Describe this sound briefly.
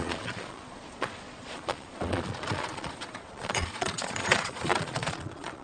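A light metal chain clinking and rattling against a plastic bin lid as it is unclipped, among irregular clicks, knocks and footsteps on dry ground.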